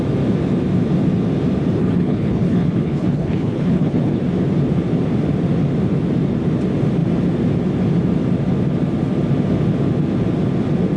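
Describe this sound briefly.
Steady in-flight cabin noise of an Embraer ERJ-170 airliner heard from a rear seat: the low rumble of its GE CF34 turbofans and the airflow over the fuselage, with a faint steady whine above it.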